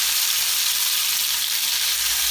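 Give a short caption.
Yogurt-marinated chicken drumsticks sizzling steadily in hot oil in a frying pan.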